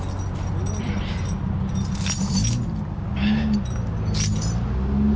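Recovery chains and lift forks clinking and jangling as they are handled, a few separate metal clinks that ring briefly, over a vehicle engine running steadily underneath.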